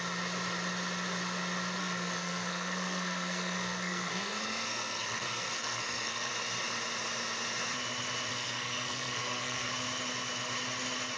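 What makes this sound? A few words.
blender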